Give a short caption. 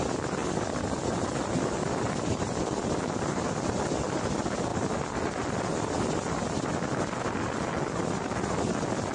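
Muddy flash floodwater rushing down a wide riverbed: a loud, steady, unbroken rush, with wind on the microphone.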